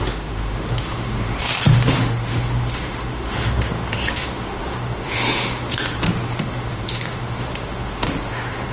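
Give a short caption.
Close-miked eating sounds: mouth noises of sipping, chewing and biting a soft layered cake, with scattered small clicks throughout.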